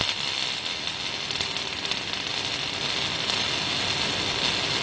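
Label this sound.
welding arc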